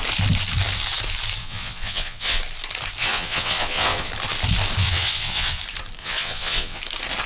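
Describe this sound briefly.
Baseball card pack wrappers being torn open and crumpled, a dense crackling rustle.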